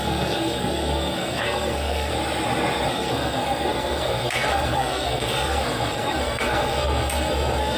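A metal spoon clinks sharply against a metal pan of coconut-milk soup three times in the second half as it is stirred, over a steady low rumble.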